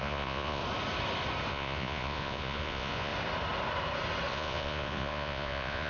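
Airbus A321neo taxiing, its twin turbofan engines at low taxi thrust giving a steady rushing noise with a faint even whine over it.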